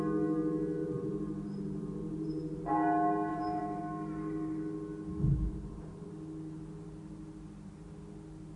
Burgstraße, Lingen (Ems), Deutschland - Sunday Morning Bells, St. Bonifatius Church
8 am, Sunday morning, recorded from across the church
Sound Devices Recorder and beyerdynamics MCE82 mic
First aporee recording from this rural region called "Emsland" :-)